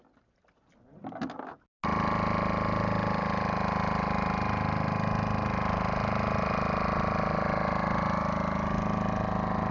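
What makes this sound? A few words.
outboard motor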